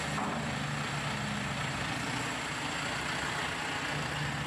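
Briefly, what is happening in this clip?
John Deere 5085E tractor's turbocharged four-cylinder diesel engine running steadily as the tractor is driven.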